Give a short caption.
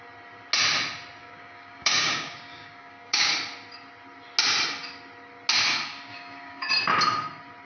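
Hand hammer driving a chisel into a cement floor edge.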